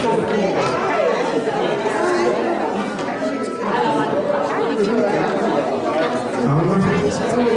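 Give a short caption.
Many people talking at once in a large hall: overlapping crowd chatter, with no single voice standing out.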